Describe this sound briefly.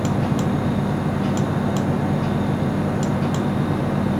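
A steady low hum under a hiss, with faint, irregular ticks scattered through it.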